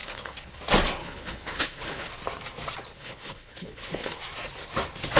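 White wire-grid cage panels rattling and clanking against each other as a wire divider panel is worked down into place, with several sharp knocks, the loudest about half a second in and again near the end.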